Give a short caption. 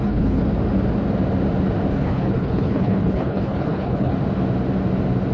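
Inside the cab of a Mercedes-Benz Atego truck on the move: a steady diesel engine drone with a constant low hum, mixed with road and tyre noise.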